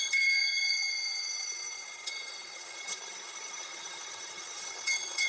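Three hammer blows on steel at the anvil, each ringing like a bell, with the last ring fading slowly over about two seconds. Near the end, four or five more quick metallic strikes with the same ring.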